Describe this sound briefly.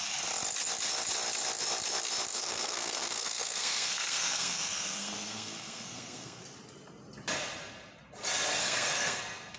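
Corded electric demolition hammer chiselling plaster and brick off a wall, hammering steadily.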